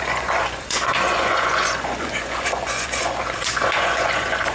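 A spoon stirring thick, wet vegetable pot-pie filling in a stainless steel stockpot. The stirring noise is irregular, with two sharp clinks of the spoon against the pot: one about a second in and one past three and a half seconds.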